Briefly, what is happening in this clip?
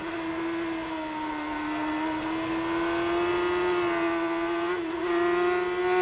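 A Kawasaki superbike's inline-four engine running hard at high revs, heard from the bike itself with wind rushing over the microphone.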